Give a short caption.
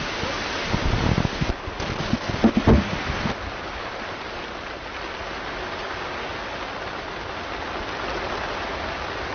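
Steady rainfall, an even hiss.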